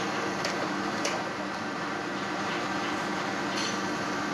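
Loud, steady engine-room machinery drone with several held hum tones, and a few sharp metallic clinks of hand tools on engine parts, about half a second in, shortly after, and near the end.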